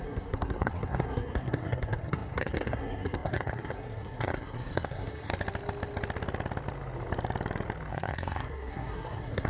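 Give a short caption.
Turbocharged 26 hp Briggs & Stratton 724cc V-twin engine of a racing lawn mower running under load, its speed rising and falling as the throttle is worked.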